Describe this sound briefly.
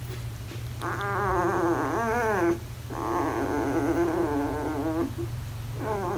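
Sleeping European basset hound puppy whining in its sleep: three wavering, drawn-out whines.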